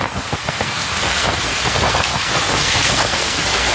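Steady rush of wind on the microphone over water hissing and spraying past the hulls of an F-31 Corsair trimaran sailing at about 15 knots.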